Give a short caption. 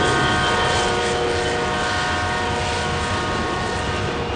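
A held chord of several steady horn tones over a continuous low rumble.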